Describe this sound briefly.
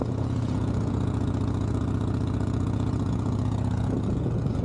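Motorcycle engine running at low, near-idle revs during slow-speed riding. The revs rise and fall briefly several times as the throttle and clutch are worked.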